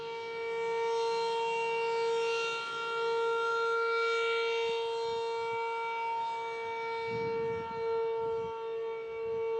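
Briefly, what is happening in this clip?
Sentry Defender rotating outdoor warning siren sounding a steady tone, its loudness swelling and fading as the horn turns.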